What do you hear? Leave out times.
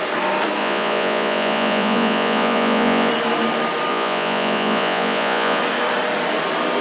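Hoover The One Pet bagless upright vacuum cleaner running on carpet, its suction motor giving a steady high whine over the rush of air and the beater brush roll as it is pushed back and forth.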